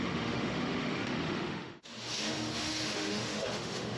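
Street traffic at a busy city intersection: a steady rush of vehicle noise. It cuts off suddenly about halfway through, and a steady low hum follows.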